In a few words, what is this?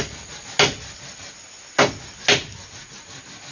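hammer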